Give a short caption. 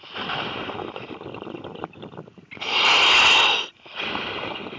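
A surface-supplied diver breathing steadily into his helmet, heard over the dive radio.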